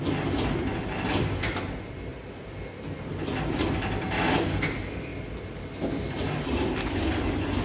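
KONE marine elevator's sliding doors running a few times in noisy surges, each one to two seconds long, as the car buttons are pressed and the doors close and reopen, over a steady low hum.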